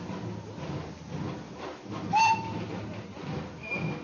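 A steam engine's whistle gives one short blast a little past halfway, the loudest sound, over a steady low background rumble. A fainter, brief high note sounds near the end.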